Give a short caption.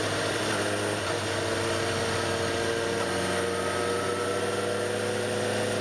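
Sport motorcycle engine pulling at part throttle in third gear.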